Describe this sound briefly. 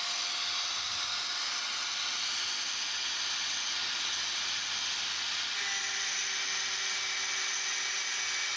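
Handheld angle grinder with an abrasive cut-off disc cutting through rusty steel angle iron: a steady, high-pitched whine whose tones shift as the disc bites into the metal.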